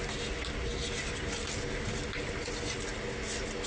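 Hands pressing and rubbing newly glued flooring down along a wall edge: light scratching and rubbing with scattered small clicks and ticks, over a faint steady low hum.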